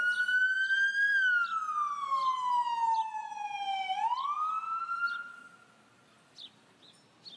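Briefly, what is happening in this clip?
Emergency vehicle siren in a slow wail: each cycle sweeps quickly up, climbs a little further.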